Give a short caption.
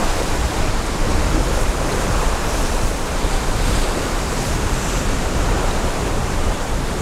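Ocean surf washing and breaking against a rock ledge, with wind on the microphone.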